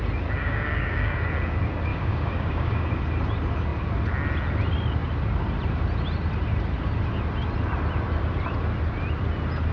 Pocinho, Vila Nova de Foz Côa, Portugal Mapa Sonoro do Rio Douro. Douro River Sound Map
Vila Nova de Foz Côa, Portugal, 21 February 2014, ~17:00